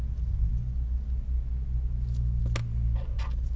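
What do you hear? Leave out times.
Steady low background hum, with a few faint clicks of small phone parts being handled.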